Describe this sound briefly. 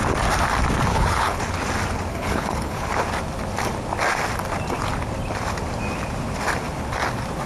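Footsteps through brush, an irregular run of soft crunches and crackles.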